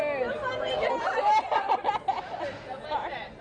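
A group of people chattering and exclaiming over one another, loud and excited, as a toast ends.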